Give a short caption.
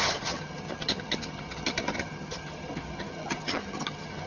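Scattered plastic clicks, taps and knocks as an HP Pavilion 17 laptop's plastic underside is handled and worked apart with a small screwdriver.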